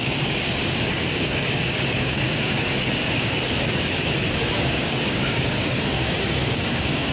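Upper Düden Waterfall pouring into its pool: a steady, unbroken rush of falling water.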